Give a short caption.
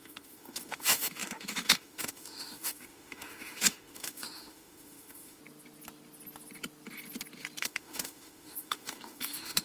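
Steel tweezers clicking and scraping on a plastic model while masking tape is lifted and peeled off, in irregular small clicks and short tearing rustles, over a faint steady hum.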